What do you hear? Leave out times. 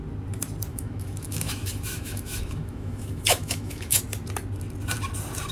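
Blue painter's tape being handled and pressed down, with small crackles and clicks.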